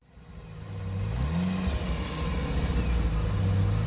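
Jaguar E-Type Series 3 V12 engine accelerating, heard from inside the car as it drives. The sound fades in, and the engine note climbs, falls back near two seconds in, then climbs steadily again.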